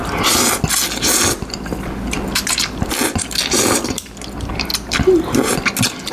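A person slurping noodles from a soupy bowl: four long, loud slurps, with wet mouth clicks and chewing between them.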